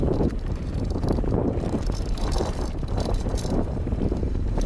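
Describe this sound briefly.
Dartmoor Primal hardtail 29er mountain bike ridden over a dirt forest trail: a continuous, uneven rumble of tyres on the ground with wind buffeting the camera's microphone, broken by frequent rattles and knocks as the bike goes over bumps.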